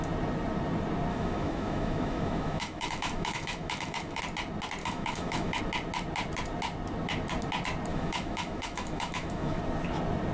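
Keyboard typing: a quick, irregular run of key clicks, several a second, starting about two and a half seconds in and stopping about a second and a half before the end, over a steady faint background hum.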